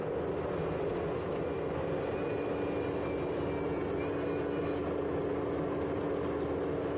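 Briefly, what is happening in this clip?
Bobcat T770 compact track loader's diesel engine running steadily, with a steady hum, while its tree-puller claw digs under a rock and lifts it.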